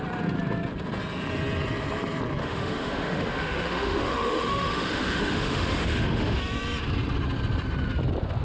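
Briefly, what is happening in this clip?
Surron Ultra Bee electric dirt bike's motor whining, its pitch falling and rising with speed, over tyre noise on a gravel lane.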